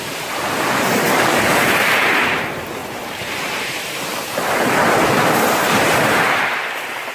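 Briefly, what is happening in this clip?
Small sea waves breaking on a pebble beach and washing up the shore.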